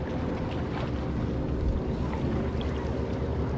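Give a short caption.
Steady drone of a motorboat engine running on the water, with wind rumbling on the microphone.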